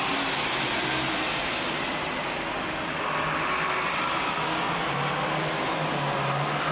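Steady road traffic: a continuous hiss of cars on the street with a low engine hum that grows a little stronger about halfway through.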